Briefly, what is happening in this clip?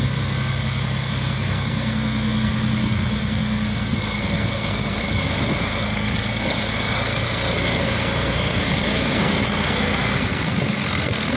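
1996 Fiat F140 4WD tractor's diesel engine running steadily, its note swelling now and then as it is driven.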